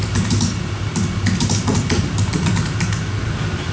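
Typing on a computer keyboard: a run of quick, uneven key clicks as a password of a dozen or more characters is typed in.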